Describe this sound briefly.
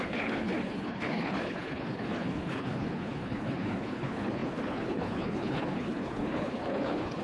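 London Underground Northern Line 1995 Stock tube train running at speed through a deep-level tunnel, heard from inside the carriage: a steady rumble of wheels on rail with irregular clacks and rattles.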